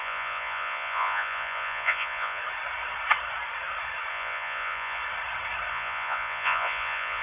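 Steady hiss from a Sony ICD-ST10 voice recorder playing back a recording through its small built-in speaker, with a couple of sharp clicks in the middle. Near the end comes a brief faint blip that the recordist takes for a spirit's spoken reply to his question.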